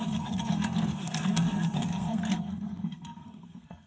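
Hand-cranked honey extractor spinning, its crank gears and frame basket whirring with rapid clicking. It slows and fades to quiet about three seconds in.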